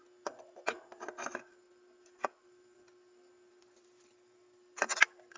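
Clear plastic electric-fan blade being handled and fitted onto the motor hub: scattered sharp plastic clicks and knocks, the loudest in a quick cluster past four and a half seconds in, over a faint steady hum.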